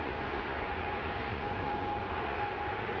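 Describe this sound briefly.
Boeing 747 freighter's jet engines at take-off power during the take-off roll: a loud, steady engine noise with a high whine that slowly falls in pitch as the aircraft moves past.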